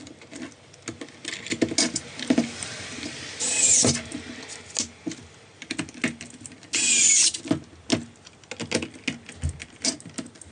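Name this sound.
electric screwdriver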